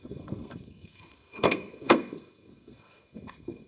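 Rear cargo door of a Mercedes-Benz Sprinter van being unlatched and swung open: some handling noise, then two sharp clunks of the latch and door about a second and a half and two seconds in, with a few lighter clicks near the end.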